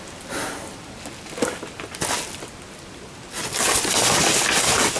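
Paper packaging being handled and crinkled, a few faint rustles at first, then steadier crinkling from about three and a half seconds in.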